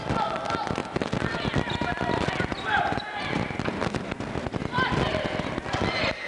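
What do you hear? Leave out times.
Indoor basketball game: a basketball bouncing on the hardwood court, with scattered knocks and voices of players and spectators calling out in the gym.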